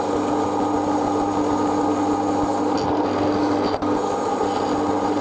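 Drill press running steadily as its twist bit cuts slowly into a broken-off steel stud in an exhaust manifold, drilling it out. A constant motor hum sits under the scraping of the cut.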